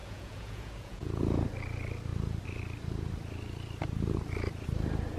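Domestic cat purring close to the microphone, a low rhythmic rumble that starts about a second in.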